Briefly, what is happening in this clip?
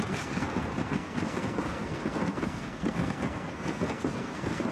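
Passenger coaches of a steam-hauled train rolling past close by, with wheels rumbling and clicking over the rail joints in a steady clickety-clack.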